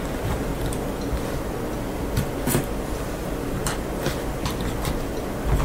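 A handful of faint, scattered clicks and light taps from a 2.5 mm hand hex driver working small screws out of a Traxxas Slash RC truck's plastic rear end.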